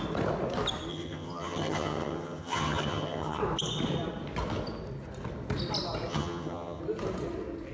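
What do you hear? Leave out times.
Badminton rally: sharp cracks of racquets striking the shuttlecock at irregular intervals, with short high squeaks of shoes on the wooden court floor, echoing in a large sports hall.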